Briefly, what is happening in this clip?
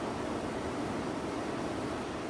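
Steady roar of heavy, storm-driven ocean surf with wind noise, an even rushing sound with no single break standing out.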